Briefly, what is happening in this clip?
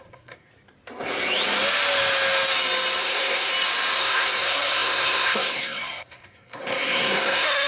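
Table saw ripping a pine board.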